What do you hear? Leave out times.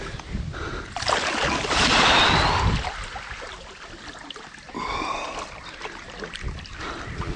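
Water splashing and churning as a large wels catfish thrashes at the surface.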